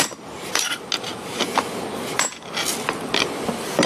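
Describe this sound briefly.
Light hammer taps on a steel drift held against a car starter motor's aluminium drive-end housing: about a dozen sharp metallic knocks at uneven intervals, driving the housing off the motor case to dismantle the starter.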